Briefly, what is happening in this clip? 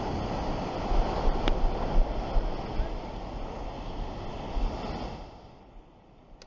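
Strong wind buffeting the microphone over surf washing up the beach.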